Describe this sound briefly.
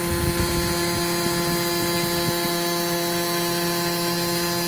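Genmitsu 3020 Pro Max V1 desktop CNC router's spindle with a 1/4-inch two-flute end mill milling aluminium at 700 mm/min with a 0.5 mm step-down.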